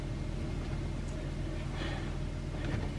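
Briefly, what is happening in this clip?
A hand handling a plastic ice-maker water line and its compression fitting while checking for a leak, giving a few scattered light knocks and rustles. Under them is a steady low hum.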